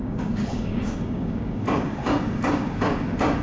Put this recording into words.
A short sound walk through a busy shopping area with road works into a coffe shop. MixPre 6 II with 2 Sennheiser MKH 8020s.